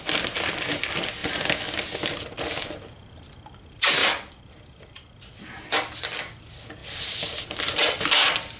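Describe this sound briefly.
Newspaper crinkling and rustling as it is bent and smoothed down, with masking tape pulled and torn off the roll in short rasps.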